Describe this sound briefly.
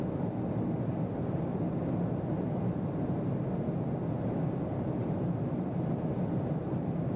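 Steady jet airliner cabin noise inside a Boeing 777-200ER in flight: an even, unbroken low rumble of engines and airflow.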